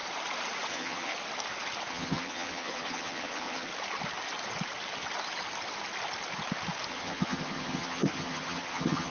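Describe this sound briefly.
Creek water running steadily.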